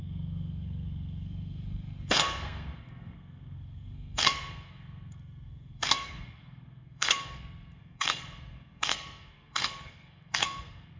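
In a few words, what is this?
rifle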